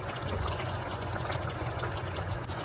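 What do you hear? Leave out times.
Raw mango mutton curry simmering in an open pan on the stove, a steady even hiss.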